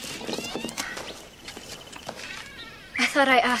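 A domestic animal gives one loud, wavering cry lasting under a second near the end, with fainter calls in the first second.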